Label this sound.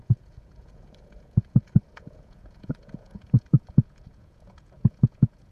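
speargun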